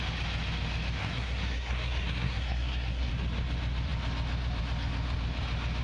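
A 1970 Chevy C10's 350 cubic-inch small-block V8 crate engine idling steadily, with a constant low, even tone.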